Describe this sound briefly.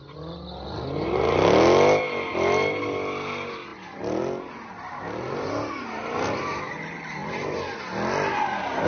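A car's engine revving hard and repeatedly, the pitch rising and falling over and over as the car spins donuts. Its tyres squeal and skid on the asphalt throughout.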